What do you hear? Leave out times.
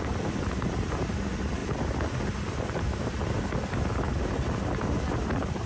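Strong wind buffeting the microphone, with a steady low rumble underneath.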